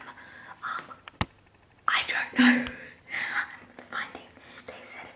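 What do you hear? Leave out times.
Hushed whispering voices in a quiet room.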